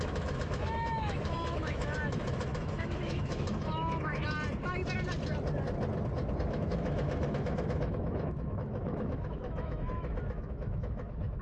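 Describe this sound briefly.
Roller coaster ride: a steady loud rumble of the train on the track and wind on the microphone, with riders' voices and shouts rising and falling over it.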